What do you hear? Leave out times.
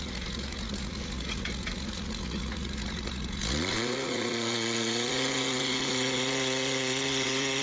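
Portable fire pump engine idling steadily.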